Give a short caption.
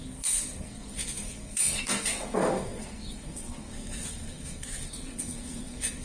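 Scattered sharp clicks and knocks, with quieter scraping between them, of a kitchen knife peeling and cutting a hard-skinned pumpkin over a plastic colander at a steel sink.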